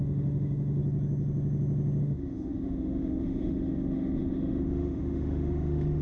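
Semi truck's diesel engine running steadily under way, heard from inside the cab. Its pitch shifts suddenly about two and a half seconds in, with a brief dip in loudness, then runs steady again.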